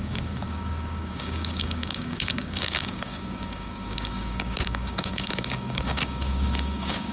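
Clear plastic binder pocket pages crinkling and crackling as they are handled and turned, in a string of sharp, irregular crackles through the middle, loudest about halfway.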